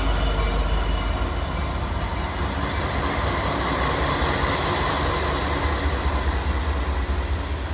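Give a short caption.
Freight train rolling slowly past: the low rumble of the CN diesel locomotives eases off as the covered hoppers and tank cars follow.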